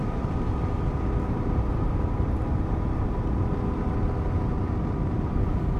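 Royal Enfield Himalayan's single-cylinder engine running at a steady cruising speed, under heavy wind rush on the microphone.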